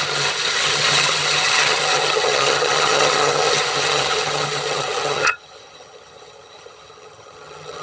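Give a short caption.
Train running along the track, heard from a camera riding on it: steady running noise with a low hum.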